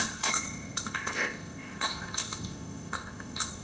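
Flat stainless steel chopsticks clicking and tapping against ceramic bowls while picking up small dried beans: an irregular string of sharp clinks, some with a brief ring. The loudest comes about half a second in.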